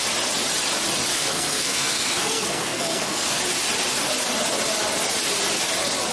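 Falling water from a graphic water curtain's row of nozzles splashing into the basin below: a steady rushing splash.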